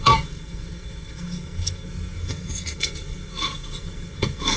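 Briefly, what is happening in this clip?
A metal fire extinguisher being handled.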